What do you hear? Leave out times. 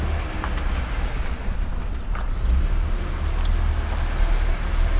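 Steady engine and road noise of a vehicle driving slowly, heard from inside the cabin: a low rumble with a broad hiss of tyre noise over it.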